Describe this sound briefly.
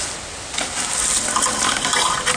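Three bursts of rustling and crunching.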